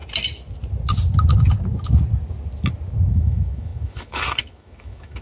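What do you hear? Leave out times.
Metallic clicks and rattles of a break-action shotgun being handled and loaded, a few separate clicks over a low rumble.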